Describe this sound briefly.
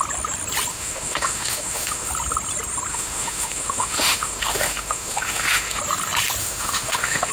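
Hands groping through shallow water and mud, making small irregular splashes and trickles.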